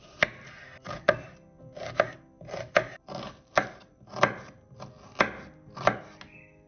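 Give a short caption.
Chef's knife chopping an onion on a wooden cutting board.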